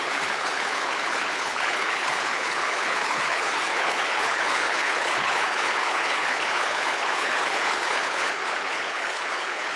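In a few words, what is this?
applause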